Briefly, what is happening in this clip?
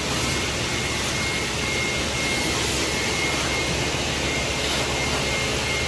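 Compressed air blasting from a blow gun to clear dirt out of a car's tight spots, a steady hiss over a low machine hum.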